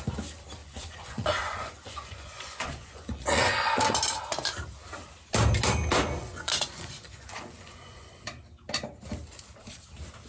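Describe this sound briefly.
A screwdriver working at a stuck screw in a gas boiler's sheet-metal burner panel, with scraping and irregular sharp clanks of metal on metal.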